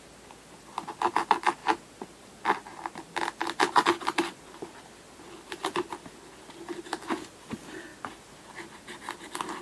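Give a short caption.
Scissors cutting through the upper of an Adidas Predator football boot, in short runs of quick snips and scrapes with pauses between.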